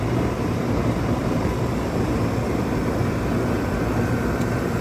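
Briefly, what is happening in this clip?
2001 Comfortmaker 10 central air conditioner condenser unit running just after start-up.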